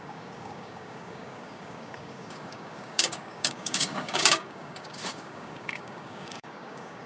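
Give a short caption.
Sausages and an egg sizzling in a small steel frying pan.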